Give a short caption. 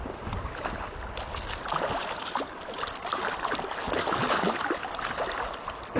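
A hooked grayling splashing and thrashing in the water at the side of an inflatable boat while it is grabbed by hand, over the steady rush of the river.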